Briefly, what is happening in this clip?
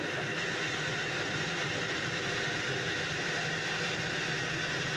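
Steam-hauled heritage train running, a steady continuous rumble and hiss.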